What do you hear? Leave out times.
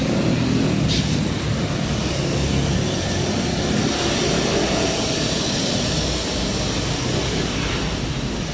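Steady low mechanical rumble of a running engine or motor.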